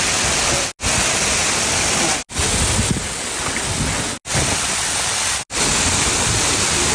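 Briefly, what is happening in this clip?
Steady rush of a waterfall's falling water, broken by several sudden brief silent gaps.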